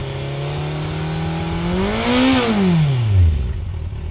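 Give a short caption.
Kawasaki Z800's inline-four engine revved while stationary through its standard exhaust.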